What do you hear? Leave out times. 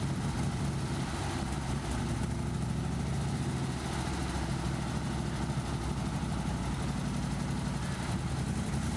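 Continental W-670 seven-cylinder radial engine of an M3A3 Stuart light tank idling steadily.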